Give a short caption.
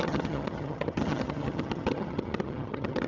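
Aerial fireworks display.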